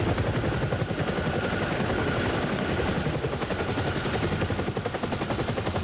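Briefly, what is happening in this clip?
Chinook tandem-rotor helicopter flying low and close, its rotors beating in a fast, steady chop, with a thin high whine over it.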